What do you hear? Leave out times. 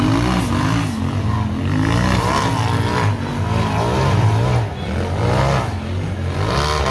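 Off-road UTV racing engines revving hard and unevenly under load on a steep rock climb, the pitch rising and falling over and over.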